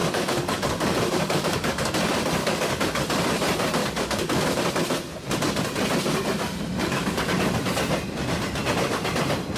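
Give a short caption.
Freight train cars (covered hoppers and tank cars) rolling past at close range: a loud, continuous rumble of steel wheels on rail, full of rapid, irregular clattering and banging.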